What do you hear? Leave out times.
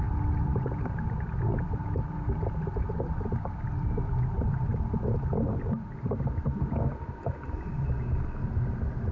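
Underwater sound muffled through a submerged camera housing in a large aquarium.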